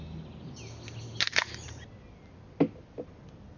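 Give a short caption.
Birds chirping over outdoor ambience.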